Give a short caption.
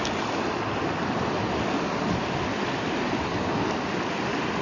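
Steady rushing of a fast-flowing river over rapids.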